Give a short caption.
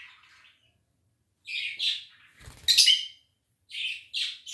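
Peach-faced lovebirds calling: shrill chirps in short bursts.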